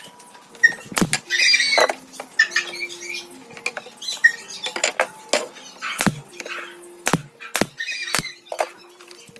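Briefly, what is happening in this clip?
Thin pine slats being handled and set into a wooden table frame.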